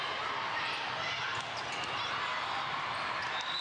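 Volleyball match in a large hall: many overlapping voices of players and spectators, with occasional sharp thuds of volleyballs being hit and bouncing.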